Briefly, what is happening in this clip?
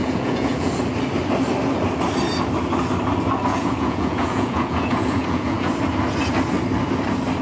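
O-gauge model train running on three-rail track: a steady rumble of metal wheels rolling, with clicks as they cross the rail joints.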